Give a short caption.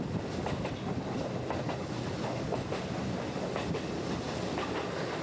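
Konan Railway Owani Line electric train running at speed, a steady rumble with wheels clacking over the rail joints.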